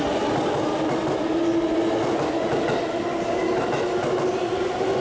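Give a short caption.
JR East E257 series electric train passing close by, its wheels running steadily over the rails with a low steady hum under the running noise.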